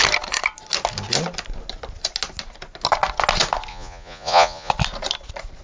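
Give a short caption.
Irregular clicks and clacks of hard plastic toy-train parts being handled and fitted: Lionel Polar Express cars and pieces set onto plastic track.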